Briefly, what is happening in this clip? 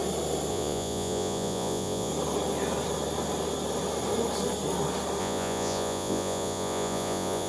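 Handheld paint torch running steadily, its flame played over wet acrylic pour paint to loosen it and bring out the bubbles and cells.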